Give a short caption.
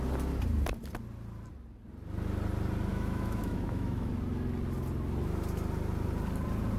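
ATV engine running while being ridden, its pitch rising and falling with the throttle.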